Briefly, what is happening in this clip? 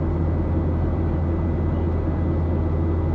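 Steady cabin noise inside a Boeing 737-700 in climb, its CFM56-7B engines running evenly. A deep hum sits under a rushing noise, with a thin high steady whine above it.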